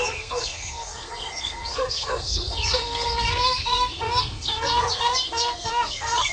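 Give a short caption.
Birds calling together: a dense run of quick, high chirps with lower, longer calls mixed in.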